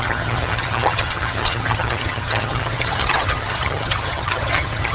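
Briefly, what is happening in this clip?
Shallow water trickling over a pebbly shore, with small scattered clicks and splashes as a raccoon feels through the water and stones with its front paws.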